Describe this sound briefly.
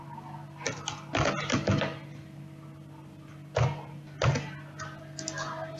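Computer keyboard keystrokes, faint and sparse.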